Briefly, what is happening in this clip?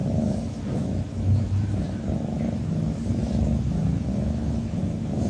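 Domestic cat purring faintly, a low rumble that swells and fades in a regular rhythm.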